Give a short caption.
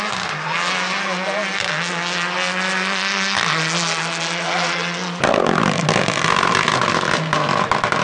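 Rally car engines running hard on a stage, their pitch climbing and dropping through gear changes and lifts off the throttle.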